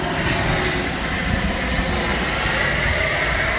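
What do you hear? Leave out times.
Heavy rain falling steadily, a constant hiss.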